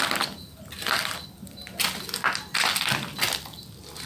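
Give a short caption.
Footsteps crunching and scuffing over broken plaster and rubble: irregular crunches, some louder than others.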